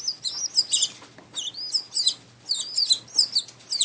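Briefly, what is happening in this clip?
Canary nestlings begging with rapid, high-pitched cheeps as the hen feeds them.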